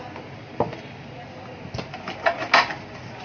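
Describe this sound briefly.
A cardboard doll box and its clear plastic tray being cut open with scissors and handled: irregular clicks, taps and rustles.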